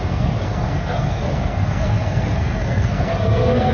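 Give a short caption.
Lowrider cars running on an indoor arena floor, a steady low engine din mixed with crowd chatter that echoes in a large hall.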